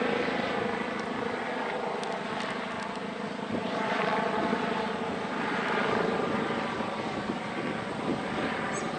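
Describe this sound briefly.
Eurocopter EC145 twin-turbine helicopter flying overhead: a steady drone of turbines and rotor, swelling and easing a few times as it passes.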